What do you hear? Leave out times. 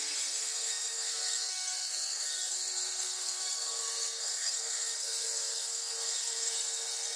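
Makita plunge-cut track saw running along its guide rail, cutting through a wardrobe side panel with a steady whine.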